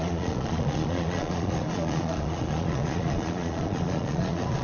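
Peeled raw sweet potato being grated on a white grater into a glass bowl: a steady run of rasping strokes as the flesh scrapes across the grater's teeth.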